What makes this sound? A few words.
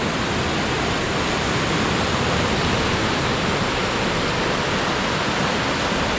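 ocean waves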